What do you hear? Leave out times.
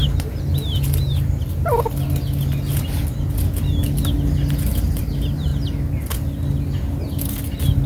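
Chickens calling: a chick peeping over and over in short high notes, with a few louder falling calls from a grown bird, four in all, over a steady low hum.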